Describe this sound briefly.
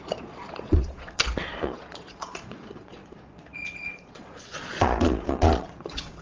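Mouthfuls of jjajang buldak instant noodles being slurped.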